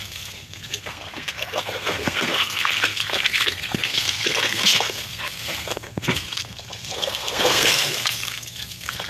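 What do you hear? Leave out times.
A small dog wading through a shallow, muddy ditch, its steps sloshing and splashing the water in uneven bursts.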